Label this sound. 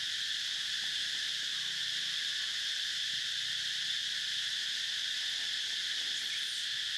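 insects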